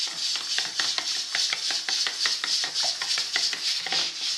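Yogurt being whisked by hand in a bowl, with milk being worked in: quick, even clicking and scraping of the utensil against the bowl, about seven strokes a second.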